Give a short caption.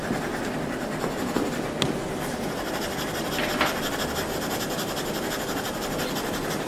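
Pencil scratching on drawing paper in continuous drawing and shading strokes.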